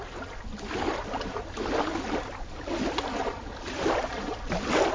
São Miguel-Azores-Portugal, 7 Cidades lake, wave movements
2 November